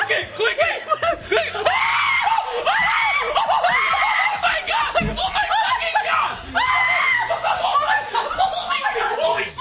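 People screaming and laughing in excitement, with several long, high shrieks among shouts and giggles.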